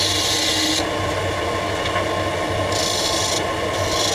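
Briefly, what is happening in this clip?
Wood lathe running with a steady hum while a hand-held turning tool cuts the spinning laminated wood blank in repeated passes, each a hissing scrape that comes and goes.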